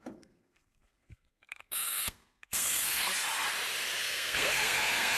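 Air-powered cutoff wheel cutting into a steel frame rivet. A short blip of the tool comes about two seconds in, then a loud, steady hissing cut from about three seconds in, with a tone that rises and then holds near the end.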